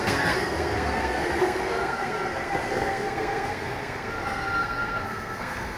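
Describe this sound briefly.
Kawasaki C151 MRT train (Mitsubishi GTO chopper control) pulling away along an elevated viaduct.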